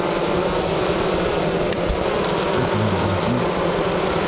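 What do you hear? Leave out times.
Steady hum of honeybees over an opened hive's frames, mixed with wind rushing on the microphone.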